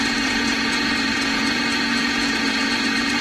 Sound effects > Objects / House appliances
COMAv-Samsung Galaxy Smartphone, MCU VCR, Rewinding VHS Tape, Fast to Slow, Eject, After Video Ends Nicholas Judy TDC
A VCR automatically rewinds a vhs tape from fast to slow after video ends, followed by a VHS tape ejecting.